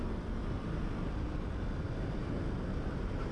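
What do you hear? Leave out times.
Yamaha R15 V3's single-cylinder engine cruising steadily on the open road, heard from the rider's seat with wind rushing over the microphone. Its pitch drifts slowly up and down with small throttle changes.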